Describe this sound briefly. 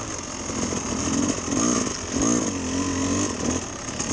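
Dirt bike engine being ridden on a trail, its pitch rising and falling over and over as the throttle opens and closes.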